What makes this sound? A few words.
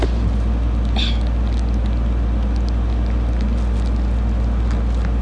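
scissors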